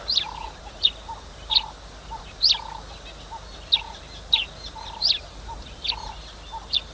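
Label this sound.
animal call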